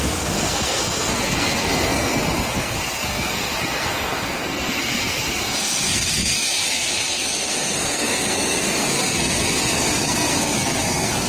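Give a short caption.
Sea surf breaking over rocks and washing up a pebble beach, a continuous loud rush of water, with wind buffeting the microphone.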